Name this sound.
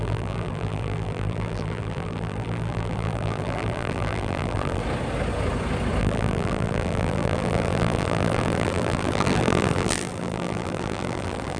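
semi truck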